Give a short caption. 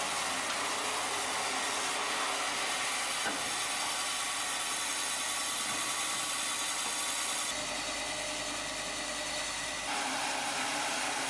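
Serra Africa SL 160 horizontal band sawmill running loud and steady, its band blade cutting through a large oak log about 1.4 m thick.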